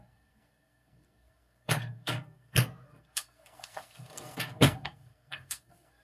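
Hinged metal front cover of an Anker SOLIX Power Dock being swung shut and fitted onto the unit: after a quiet start, a run of about half a dozen sharp knocks and clicks, the loudest about three and five seconds in.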